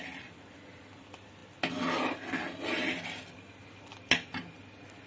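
A steel ladle stirring thick kadhi (buttermilk and gram-flour curry) in a clay pot: liquid swishing in two stretches, then one sharp clink of the ladle against the pot about three and a half seconds in, with a couple of lighter taps after it.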